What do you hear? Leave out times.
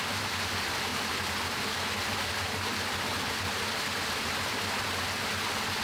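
Steady rush of a shallow stream and a small waterfall running over rocks.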